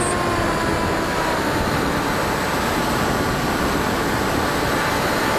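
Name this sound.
model airplane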